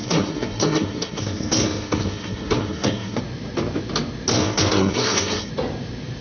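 Irregular knocks and clicks, two or three a second, with louder hits about one and four seconds in, stopping about five seconds in; a steady low hum runs underneath.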